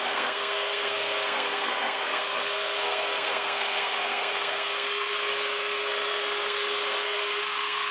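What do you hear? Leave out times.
Jigsaw with a thin scrolling blade cutting curves in 3/16-inch luan plywood, running continuously with a steady motor whine.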